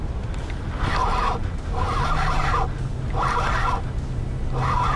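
Spinning reel whirring in four short bursts about a second apart as line is cranked in against a hooked fish.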